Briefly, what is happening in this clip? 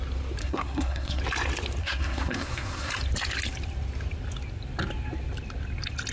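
Hands sloshing and splashing in a shallow muddy puddle while groping for fish, in irregular small splashes and drips.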